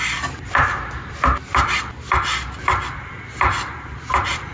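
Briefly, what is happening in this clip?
Kitchen knife slicing button mushrooms on a wooden cutting board.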